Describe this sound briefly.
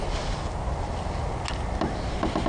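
Clicks from a baitcasting rod and reel being handled.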